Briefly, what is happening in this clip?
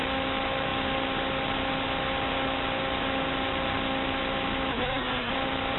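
Steady electrical hum with hiss: a buzz with evenly spaced overtones that never changes pitch, the noise picked up on the audio line of an analog FPV video receiver and DVR rather than any sound of the quadcopter's motors.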